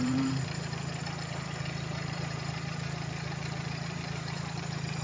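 Toyota 2E four-cylinder engine idling steadily, with the air-conditioning compressor engaged.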